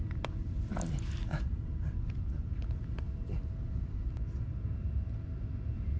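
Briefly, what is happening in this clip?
A motor vehicle engine running nearby.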